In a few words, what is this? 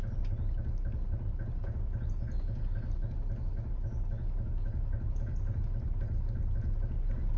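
boat engine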